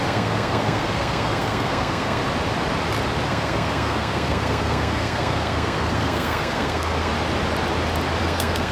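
Steady rush of a flowing valley stream, with a few sharp crackles from the burning wood fire, one about three seconds in and one near the end.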